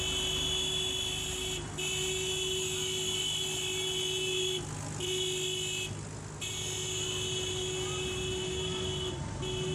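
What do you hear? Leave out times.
Old farm tractor engines, a green John Deere among them, running as the tractors drive past in a procession.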